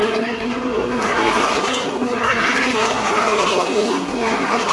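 NASCAR Truck Series race trucks' V8 engines running at speed, a loud, steady drone whose pitch drifts slowly.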